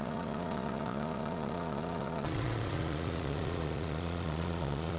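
Mazda Miata's four-cylinder engine idling with its timing belt too loose. About two and a half seconds in it changes abruptly to the same engine idling with the belt tensioned correctly.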